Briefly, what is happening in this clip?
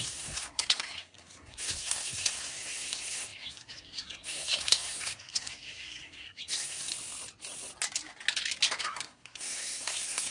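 Aerosol spray paint can spraying in a run of short hissing bursts, with brief gaps between them.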